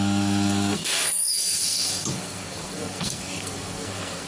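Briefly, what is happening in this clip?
Welder laying two short welds on car-body sheet steel: each time a steady electrical hum starts.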